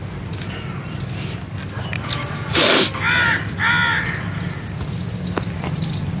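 Two crow caws in quick succession, each rising then falling in pitch, about three seconds in. They come just after a short, loud, breathy burst of noise, the loudest sound here, over a low steady background hum.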